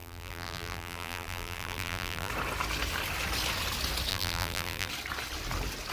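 Tyres of a 2003 Mitsubishi Pajero iO splashing through deep muddy puddles as the SUV drives past close by, a rushing, sloshing hiss of water over a low rumble. The splashing grows louder over the first two seconds and stays strong after that.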